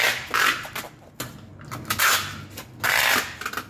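Packing tape being pulled off a handheld tape dispenser and run across a cardboard box, in four short, loud tearing pulls.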